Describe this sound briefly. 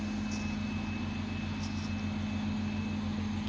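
Crane's diesel engine running steadily under load as it hoists a narrowboat clear of the water.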